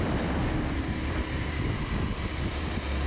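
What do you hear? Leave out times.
Honda Twister 250 single-cylinder motorcycle engine running on the move, with wind rushing over the microphone.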